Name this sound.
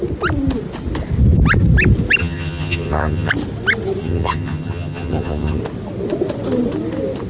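francolin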